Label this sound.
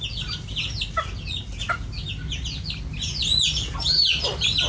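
chicken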